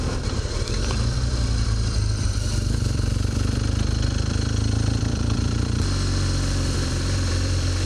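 BMW GS motorcycle engine running steadily under way, heard from the rider's position with wind and road rush over it. The engine note changes abruptly about six seconds in.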